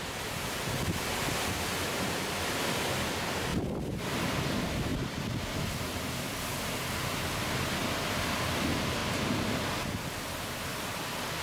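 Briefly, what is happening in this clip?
Heavy rain pouring down in a thunderstorm, a loud, steady hiss, with gusting wind in the trees and buffeting the microphone.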